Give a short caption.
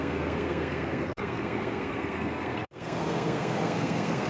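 Engine-driven rice mill running steadily while milling palay: a constant low engine hum under the hiss of grain and husk moving through the machine.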